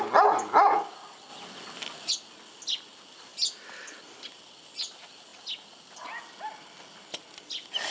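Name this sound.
dog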